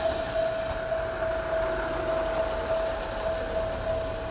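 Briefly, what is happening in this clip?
KiHa 40-series diesel railcar pulling in and braking to a stop, with a steady high-pitched squeal over the rumble of the wheels.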